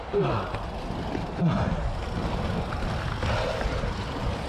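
Mountain bike rolling fast down a leaf-covered dirt trail: steady rolling noise from the tyres on the loose, leafy ground. Two brief falling-pitch vocal sounds break in about half a second and one and a half seconds in, the second one the loudest.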